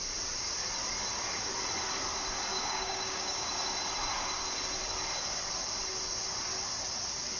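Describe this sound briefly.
Boeing 767 freighter's jet engines at taxi power: a steady whine with a high hiss.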